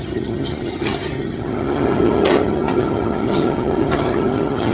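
Steady low rumble of a gas stove burner heating a large aluminium pot of curry gravy, with a slotted ladle knocking lightly against the pot a few times as the gravy is stirred, the clearest knock about halfway through.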